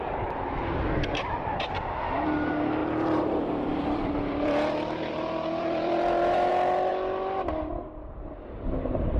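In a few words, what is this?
race car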